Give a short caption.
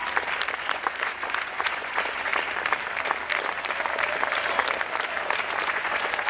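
Audience applauding: many hands clapping at a steady level throughout.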